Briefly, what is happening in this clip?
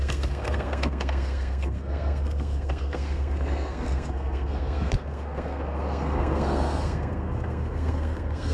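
Bicycle being lifted and handled beside a car, heard through the bike-mounted camera: scraping and a few sharp knocks over a steady low rumble.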